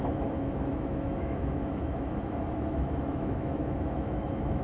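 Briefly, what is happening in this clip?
Running sound inside a JR E231 series electric train's motor car at about 88 km/h: a steady rumble of wheels on rail with a steady hum from the traction drive.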